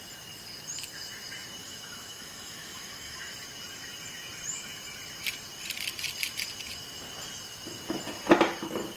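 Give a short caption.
Light metallic clicks and ticks of a Leatherman Surge multi-tool being handled as its corkscrew is folded out, in quick runs, over a steady high whine.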